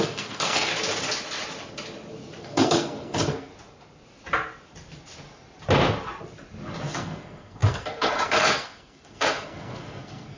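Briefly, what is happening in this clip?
Kitchen clean-up clatter: dishes and other items knocked together and set down on a counter in a long string of separate knocks.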